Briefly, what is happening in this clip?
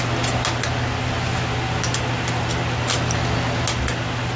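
Small metallic clicks and snaps as empty brass cartridges are pushed one by one into the side loading gate of an Umarex Winchester Model 1894 CO2 BB rifle. The clicks come irregularly, often two or three close together.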